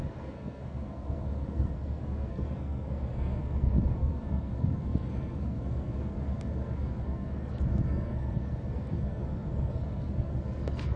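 Wind buffeting the microphone outdoors, a steady low rumble that swells and dips, over a faint constant mechanical hum; the buffeting grows stronger near the end.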